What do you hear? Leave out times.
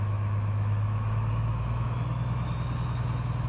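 DB class 218 diesel-hydraulic locomotive's engine working hard as it pulls a regional train away from a standstill, its low, steady note stepping up in pitch as it accelerates, with a high whine that rises alongside it.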